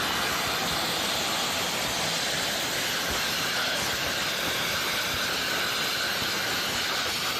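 CNC plasma torch cutting steel plate. It gives a loud, steady hiss that holds the same level throughout.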